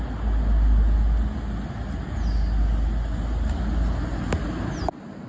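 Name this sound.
background noise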